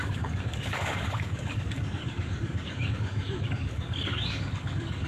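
A single splash of shallow muddy water about half a second in, from people catching fish by hand in a drained pond, over quiet outdoor background.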